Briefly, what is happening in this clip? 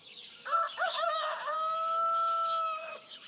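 Morning countryside birdsong: small birds chirping constantly.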